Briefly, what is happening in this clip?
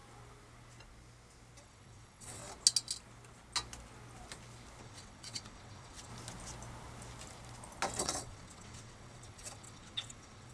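Aerosol cooking spray hissing.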